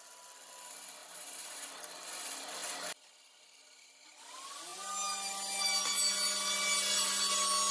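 Bandsaw running and cutting through a thick wooden block along a curve. About halfway through, a whine rises in pitch and then holds steady, growing louder.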